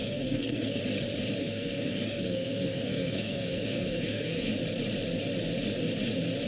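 Sport Modified race car's GM 602 crate small-block V8 running on the track, heard from inside the car under a steady hiss, its pitch wavering slightly up and down.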